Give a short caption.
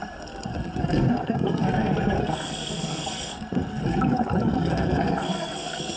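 Scuba regulator breathing heard underwater.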